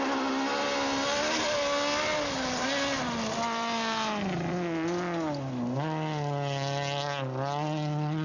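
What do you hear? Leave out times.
Rally car engine at full throttle on a gravel stage, its pitch repeatedly climbing through the revs and dropping at each gear change and lift.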